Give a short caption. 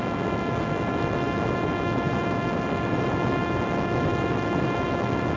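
Parrot Disco fixed-wing drone's electric pusher motor and propeller running at a steady part throttle, giving a constant high whine over a noisy hiss.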